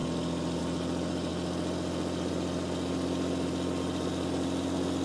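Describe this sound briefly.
Fishing boat's engine running steadily underway, a low even hum over a steady hiss of water and wind.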